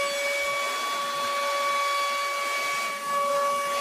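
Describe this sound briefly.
CNC milling machine cutting a metal workpiece: a steady high-pitched whine from the spinning cutter, made of several held tones, over a hiss.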